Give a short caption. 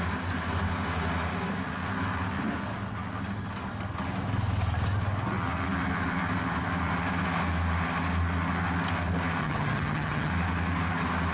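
Drum concrete mixer running steadily, its motor humming as the drum turns.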